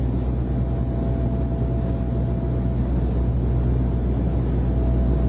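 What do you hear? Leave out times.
Steady airliner cabin drone: engine and air-conditioning noise, a constant low rumble with a faint steady hum.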